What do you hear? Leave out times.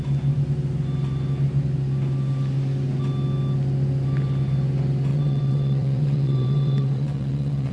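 Diesel engines of a small ride-on tandem road roller and a backhoe loader running steadily at road works, heard through window glass.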